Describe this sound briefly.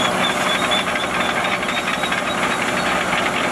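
Shantui SD22 crawler bulldozer's diesel engine running steadily under load as the machine rips through dry dirt, with a constant hissing mechanical noise.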